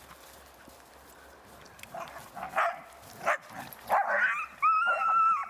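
Dogs play-fighting: from about two seconds in, a series of short rough growling barks and snarls, then one drawn-out high yelp held for about a second that drops at the end, with more snarling after it.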